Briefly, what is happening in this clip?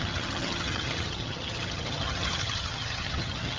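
Vintage Caterpillar D6 crawler tractor's diesel engine running loudly and steadily.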